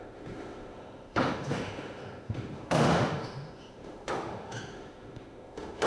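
Squash rally: sharp cracks of the ball off rackets and the walls, about five in all and a second or more apart, the loudest about two and a half seconds in, with short high squeaks of shoes on the court floor in between.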